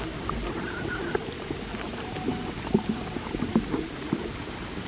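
Wind buffeting the microphone at a snowy mountain summit: a low, uneven rumble with a few faint clicks.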